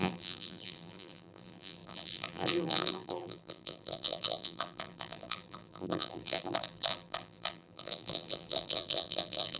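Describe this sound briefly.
Countertop blender with a glass jar running steadily, blending banana pancake batter.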